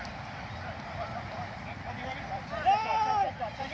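Players' voices calling out across an open playing field, with one clear drawn-out shout about three seconds in, over steady outdoor background noise.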